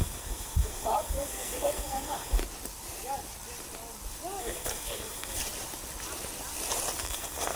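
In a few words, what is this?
footsteps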